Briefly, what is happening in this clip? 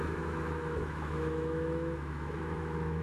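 Car engine drone and road noise while driving at steady speed.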